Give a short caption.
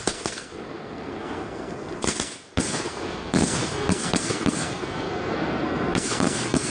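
Fireworks display going off: a fast, irregular run of sharp bangs, many in quick clusters of two or three, over a continuous rushing hiss.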